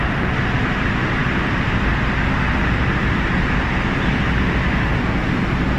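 Steady, unbroken mechanical running noise with a hiss from a telescopic mast's raising drive as the mast extends.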